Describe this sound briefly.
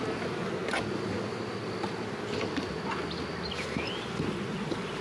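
Honeybees buzzing in a steady hum around an opened hive.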